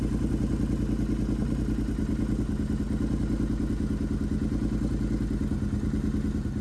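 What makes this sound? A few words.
motorcycle engine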